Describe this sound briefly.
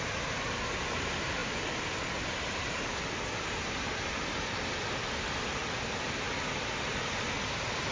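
Steady, even rushing of the Darbat waterfall's falling water.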